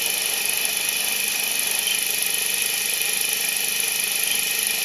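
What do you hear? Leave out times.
CNC mill spindle running an indexable carbide-insert 82° countersink through aluminum under flood coolant: a steady machine whine with a constant high tone over cutting and spray noise.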